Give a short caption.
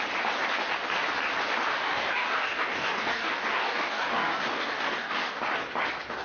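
Audience applauding.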